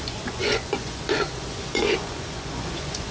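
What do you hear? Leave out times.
A steel spoon clinking and scraping against a small steel bowl and the rim of an iron karahi as cumin seeds are spooned into hot oil, the first step of a tadka.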